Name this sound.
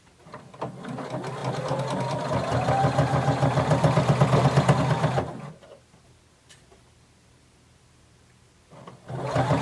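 sewing machine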